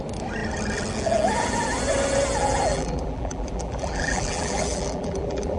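Spinning reel cranked to reel in a hooked fish, its gears whirring in two bursts, with scattered light clicks.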